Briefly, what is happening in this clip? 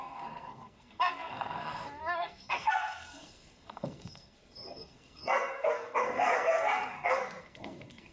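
Several dogs barking in bursts, a few calls at a time, some of them high and wavering.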